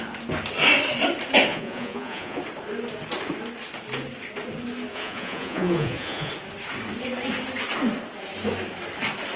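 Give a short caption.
A man talking in a small room, his voice rising and falling with short pauses.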